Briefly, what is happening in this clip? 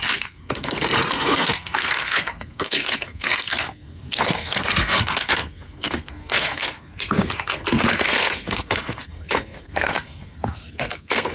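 Plastic packaging crinkling and rustling close up under the hands, in irregular crackly spurts with short pauses. It starts with air-cushion wrap and ends with a clear plastic sleeve.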